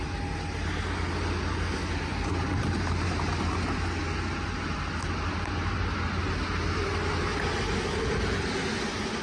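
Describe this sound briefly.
Steady low hum and rush from a stationary Zurich Tram 2000 (Be 4/6, Series 1) standing with its onboard equipment running.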